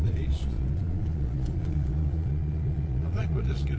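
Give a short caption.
Car interior drive noise: a steady low engine and road rumble while driving in traffic.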